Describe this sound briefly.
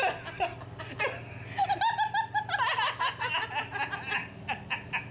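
A man and a woman laughing hard together in quick, repeated bursts of belly laughter, the woman's laugh higher-pitched.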